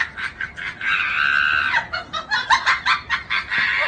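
Rapid, high-pitched laughter, broken by a held shriek about a second long shortly after the start.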